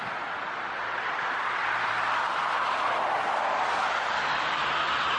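Jet engines of an Airbus A320-family airliner during the landing roll just after touchdown: a steady roar that swells towards the middle, with a faint low hum underneath.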